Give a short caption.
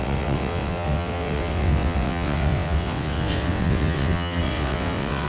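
Busy street ambience: a steady rumble of road traffic with indistinct voices in the background and a few light clicks.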